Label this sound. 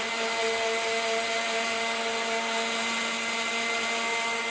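blender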